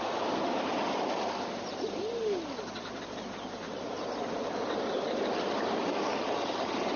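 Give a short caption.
Recorded forest soundscape.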